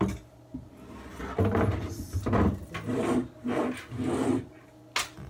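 A wooden board scraping and rubbing in several strokes along the floor of a kitchen sink cabinet as it is pushed into place. A sharp knock comes just after the start and another near the end.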